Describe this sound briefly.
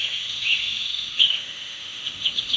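Nature-sound background track: a dense chorus of small animal chirps, trills and short rising calls.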